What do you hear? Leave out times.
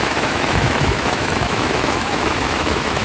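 Steady rain falling on shallow muddy water.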